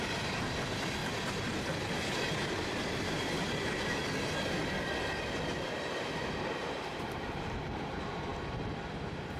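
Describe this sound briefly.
Empty CSX coal hopper cars rolling past at speed: steel wheels clattering over the rail joints and the empty cars rattling, as one steady, loud din.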